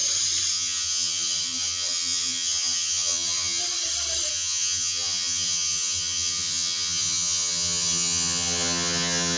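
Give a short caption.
LPG-oxygen welding torch flame hissing steadily as it melts copper in a brick mould.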